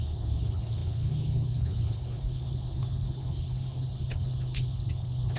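Crickets chirping steadily over a steady low hum, with a few light metallic clicks in the second half as a bolt and washer are handled and fitted on the steel arm of a Strong Arm pottery tool.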